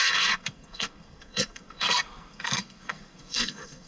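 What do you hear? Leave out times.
Metal camping cookware being handled: pans, a lid and utensils clink, knock and scrape at irregular intervals as a frying pan is moved from the stove to the table.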